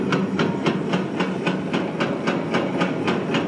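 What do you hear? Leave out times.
Hobart MG2032 meat mixer grinder switched into mix-grind.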